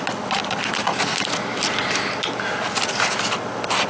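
Sharp little plastic clicks and taps from fingers working a Dell Latitude laptop's replacement keyboard and its ribbon cable into place: a quick run of clicks in the first second and a half, the loudest about a second in, then a few scattered ones.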